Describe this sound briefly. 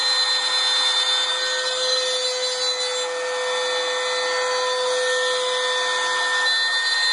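Wood router on a homemade CNC machine, its 1/4-inch bit carving letters into a pine board. The motor keeps up a steady high whine over the cutting noise, and its pitch shifts slightly now and then as the load on the bit changes.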